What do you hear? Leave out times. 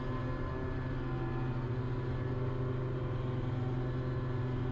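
Ship's deck crane power unit running steadily under working load, heard from inside the operator's cabin: a loud, even low hum with a layer of higher machine tones that shift slightly in pitch as the crane works.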